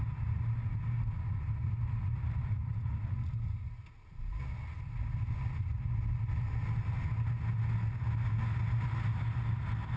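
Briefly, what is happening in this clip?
Steady engine and road noise of a vehicle driving at speed on a paved road.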